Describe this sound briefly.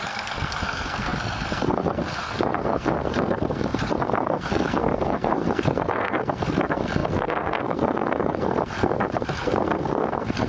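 Case 2090 tractor's diesel engine running steadily under load while pulling a field cultivator through the soil, with wind buffeting the microphone.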